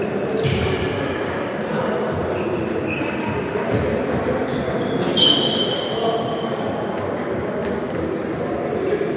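Sports hall background of table tennis balls clicking on tables and bats at nearby matches, scattered and irregular, with a louder click about five and a half seconds in.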